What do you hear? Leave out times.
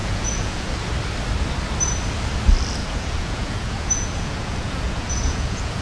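Outdoor ambience: wind rumbling on the microphone.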